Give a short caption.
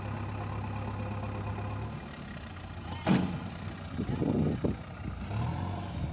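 Diesel engines of a Mahindra 575 tractor and a JCB backhoe loader running, with a steady engine hum and several sharp knocks along the way.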